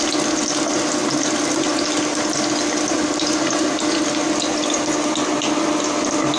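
Garlic, ginger and bay leaves frying in hot oil in a pan: a steady sizzle with many small crackles and pops, over a steady low hum.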